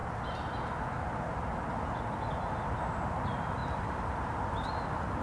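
Steady outdoor background noise from the lakeside, with faint high chirps of small birds a few times.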